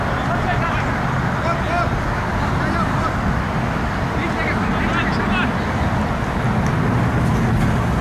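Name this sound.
voices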